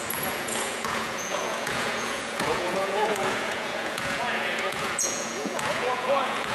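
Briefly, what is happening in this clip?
A basketball bouncing on a hardwood gym floor, with the voices of players and spectators echoing in the gym.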